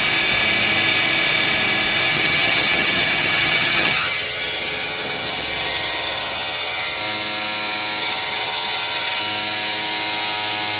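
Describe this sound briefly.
Automatic three-blade tile cutting machine running, its electric motors driving water-cooled saw blades: a steady whine made of many steady tones over a hiss.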